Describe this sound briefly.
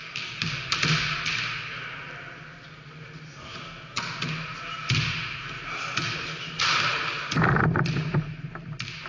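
A volleyball being hit by hand and bouncing on a wooden sports-hall floor: a string of sharp thuds with a ring of echo after each.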